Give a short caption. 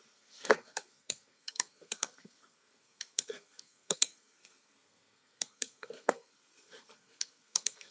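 Scattered, irregular clicks and taps, single and in small clusters, with quiet gaps between them.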